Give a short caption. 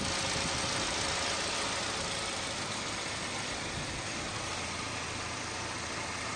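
Hyundai Kappa 1.2-litre four-cylinder engine idling steadily.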